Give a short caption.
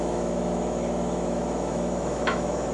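A steady electrical hum made of several fixed tones, with a few light clicks as sweet potato slices are laid into a frying pan.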